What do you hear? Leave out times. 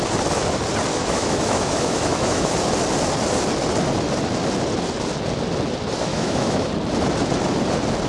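Wind buffeting the microphone on a sailing yacht under way, over the steady rush of choppy waves.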